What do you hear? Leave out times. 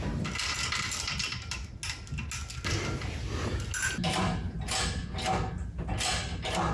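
Steel lifting chain of an engine crane jangling and clinking against metal as it is hooked onto lifting bolts on the engine.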